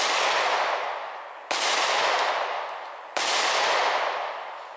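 Three 9mm pistol shots, about 1.7 seconds apart, each trailing off slowly.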